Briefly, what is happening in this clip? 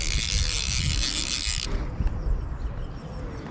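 Fly reel's click-and-pawl drag buzzing as a hooked large rainbow trout pulls line off it.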